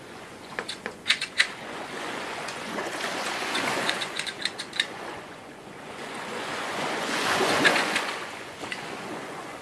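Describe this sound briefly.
Water washing and surging in slow swells, with scattered sharp clicks and knocks.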